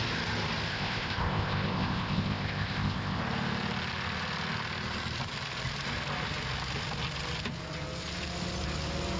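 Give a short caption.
Heavy equipment engine running steadily under working load, with a whine over it that wavers in pitch.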